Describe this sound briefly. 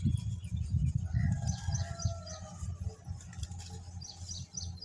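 Dry red dirt lumps crumbling in bare hands, with dull low thuds and the rustle of soil falling to the ground.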